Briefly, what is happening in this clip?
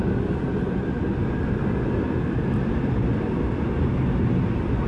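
Seoul Subway Line 8 train pulling out of a station and gathering speed into a tunnel, heard from inside the car: a steady rumble of wheels on rails.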